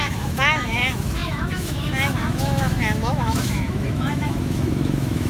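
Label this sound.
engine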